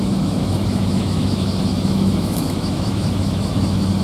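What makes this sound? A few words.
motor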